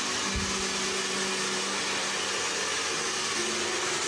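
Hand-held hair dryer blowing steadily while hair is blow-dried over a round brush: an even rushing hiss with a steady low hum underneath. A brief low thump comes about half a second in.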